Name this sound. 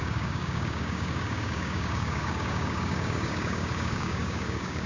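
aircraft engine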